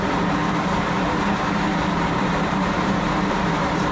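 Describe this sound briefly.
An engine running steadily, a constant low hum.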